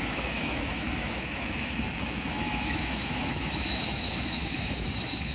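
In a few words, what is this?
train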